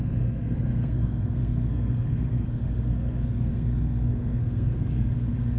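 Dometic 13.5K BTU rooftop air conditioner running on solar and battery power: a steady, even low hum.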